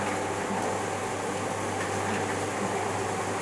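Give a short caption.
Motorised window blinds lowering, their motors giving a steady hum.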